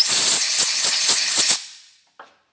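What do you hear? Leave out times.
Compressed-air blow gun blasting into a freshly tapped bolt hole in an outboard engine block to clear out metal chips and brake cleaner.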